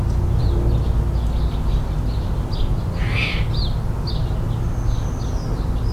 Emerald Dove Dr, Santa Clarita, CA, USA - Sunday Soundscape
This morning I captured a whole slew of Sunday morning sounds including many hummingbirds, a neighbor and his dog, cars, planes, helicopters.
California, United States of America, 14 June 2020